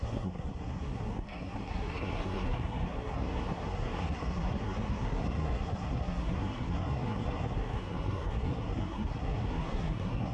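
Steady wind noise buffeting the microphone at downhill longboarding speed, a low rushing roar.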